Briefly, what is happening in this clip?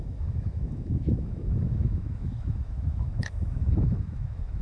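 Wind buffeting the microphone, a steady low rumble.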